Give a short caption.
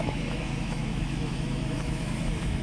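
An engine running steadily, a low hum with a few faint clicks over it.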